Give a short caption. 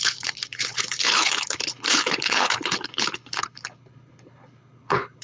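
Foil football trading-card pack wrappers being torn open and crinkled by hand, in bursts of rustling.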